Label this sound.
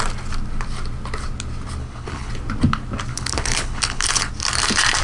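foil wrapper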